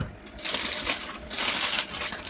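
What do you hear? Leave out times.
Potatoes knocking and clicking irregularly as they are handled and picked out of a metal wire vegetable drawer.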